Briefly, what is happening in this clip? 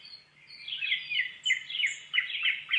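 Songbirds singing and chirping: several birds' rapid trills and short high notes overlapping, thinning briefly now and then.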